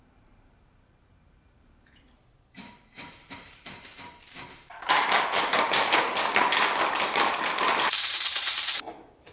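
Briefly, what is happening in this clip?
Ice rattling inside a metal cocktail shaker being shaken hard.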